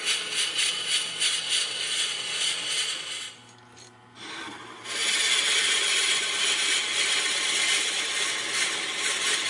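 A Forstner bit in a tailstock drill chuck boring into the end grain of a spinning wooden blank on a lathe, with a rhythmic scraping cut. About three and a half seconds in, the cutting stops briefly and leaves the lathe's low hum, then resumes louder and steadier as the bit is fed deeper.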